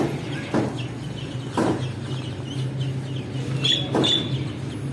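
Caged chickens clucking in short, sharp calls, mixed with high chirps from small cage birds, over a steady low hum.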